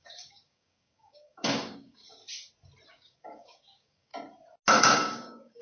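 Water poured into a hot aluminium kadai of masala-fried vegetables, sizzling in two loud hissing bursts, about two seconds in and a louder one near the end, with a few light utensil knocks between.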